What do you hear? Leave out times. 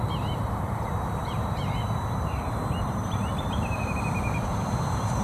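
Electric motor and propeller of a Durafly Tundra RC model plane whining faintly at a distance.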